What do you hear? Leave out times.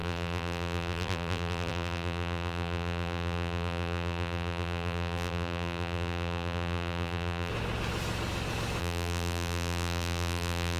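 A tractor's diesel engine runs at a steady speed, heard close up.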